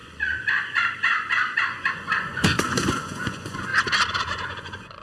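A turkey calling in a series of repeated notes, about four a second, fading away near the end, with two sharp knocks partway through.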